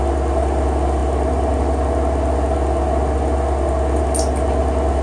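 Bath bomb fizzing in bathwater over a steady low hum, with two brief crackles near the end.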